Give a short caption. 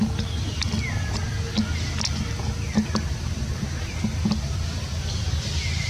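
Outdoor ambience: a steady low rumble with scattered soft clicks and several short, thin chirps that fall in pitch.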